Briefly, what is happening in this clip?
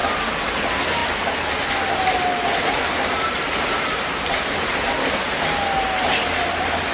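Steady rain falling.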